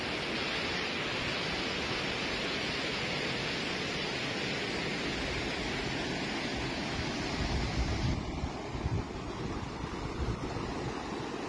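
Muddy floodwater of the swollen Kali Gandaki rushing through the village: a loud, steady rush that starts abruptly. About eight and a half seconds in it turns duller, with low rumbling surges.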